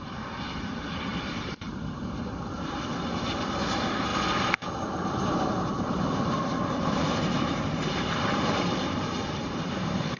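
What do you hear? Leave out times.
Dassault Falcon 7X's three rear-mounted turbofan jet engines running as the jet rolls on the runway.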